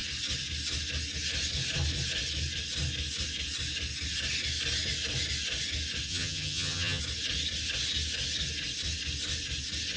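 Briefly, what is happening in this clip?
A flattening plate being rubbed back and forth over a wet Bester #1000 water stone, a steady rhythmic gritty scraping.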